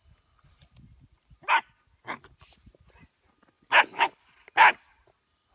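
German Shepherd puppy barking in short, high yappy barks: two spaced barks, then three louder ones in quick succession near the end.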